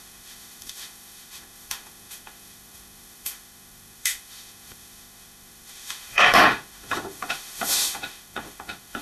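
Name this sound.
sandpaper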